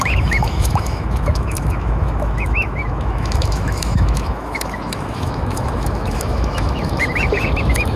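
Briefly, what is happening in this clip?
Mute swan cygnets peeping: short high calls, some single and some in quick runs of several, over a low steady rumble.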